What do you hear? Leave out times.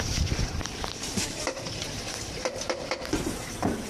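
A spoon clattering quickly inside a mug as jhal muri (puffed rice with spices) is stirred.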